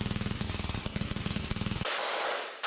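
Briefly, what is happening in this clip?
Homemade pulse detonation engine running on the bench with a steady, rapid-firing drone at a constant pitch.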